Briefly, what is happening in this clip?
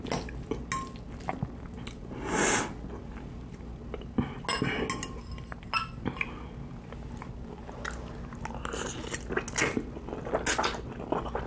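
A person slurping and chewing spicy instant noodles, heard close up: wet, clicky mouth sounds with several louder slurps, and a metal fork clinking against a glass bowl.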